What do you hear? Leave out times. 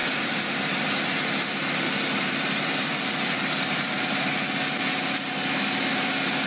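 Ballast shoulder-cleaning machine at work: its engines running and the digging wheel chewing through trackside ballast, a loud, steady mechanical din with a few faint held tones.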